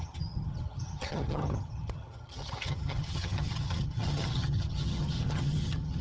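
Cardboard packaging handled as a box lid and inner divider are lifted out: rustling and scraping with a few sharp knocks. A low rumble of wind on the microphone runs under it, dropping away briefly around the middle.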